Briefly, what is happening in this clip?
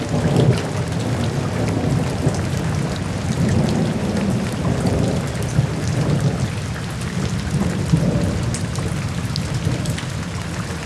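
Steady rain with low rolling thunder.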